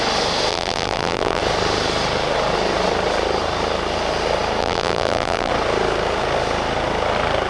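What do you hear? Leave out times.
Airbus H135 P3 helicopter's twin Pratt & Whitney PW206B3 turboshaft engines and main rotor running steadily while it sits on the ground, rotor turning.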